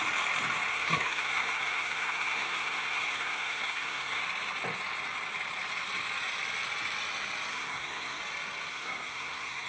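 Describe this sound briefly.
ESU LokSound sound decoder in a KATO N scale E5A diesel locomotive, playing diesel engine sound through its small onboard speaker as the train runs.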